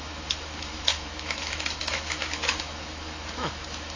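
Scattered light plastic clicks from an Air Warriors Walking Dead toy foam-dart shotgun being worked by hand while trying to cock it, over a steady low hum.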